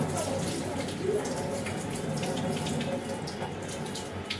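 Water splashing and pouring as rice and green moong dal are rinsed in a steel pot and the rinse water is tipped out.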